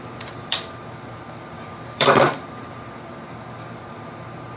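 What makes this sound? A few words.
wire strippers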